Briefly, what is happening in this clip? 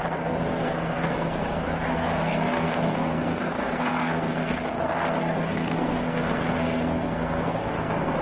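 Bell 429 twin-turbine helicopter hovering low and close, its engines and four-blade main rotor running steadily.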